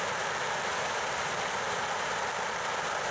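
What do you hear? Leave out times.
Massed firecrackers and ground fireworks going off in one dense, unbroken crackle, the bangs so close together that they merge into a steady loud noise.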